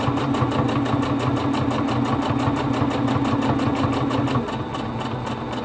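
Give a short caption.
Domestic electric sewing machine stitching through fabric, running at a steady speed with a rapid, even rhythm of needle strokes.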